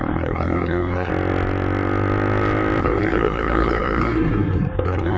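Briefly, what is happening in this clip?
Suzuki GSX-R150's single-cylinder four-stroke engine through a CLDX Monster aftermarket exhaust, heard while riding. The engine note climbs in pitch as it pulls through the gears and drops back at three shifts.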